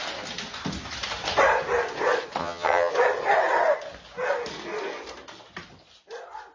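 A dog barking and yipping in a quick run of short barks, trailing off near the end.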